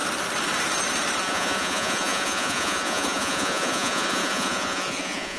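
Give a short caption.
Heavy construction machinery on a sheet-pile-driving work barge running steadily with a dense mechanical din.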